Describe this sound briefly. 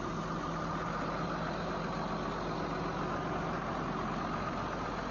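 2006 New Holland TM175 tractor's six-cylinder diesel engine idling steadily.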